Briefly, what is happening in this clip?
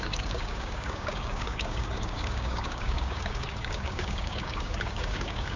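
Steady running water, a continuous trickling splash that stays at an even level.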